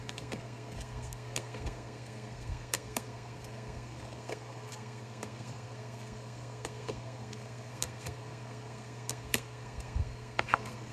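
Scattered light clicks and taps at irregular intervals over a steady low electrical hum, with a small cluster of clicks near the end.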